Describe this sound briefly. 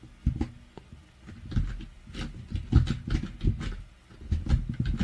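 Computer keyboard being typed on: irregular clusters of key clicks with short pauses between them.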